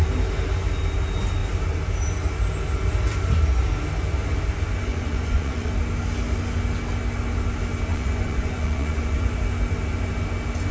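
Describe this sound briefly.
Inside a double-decker bus on the move.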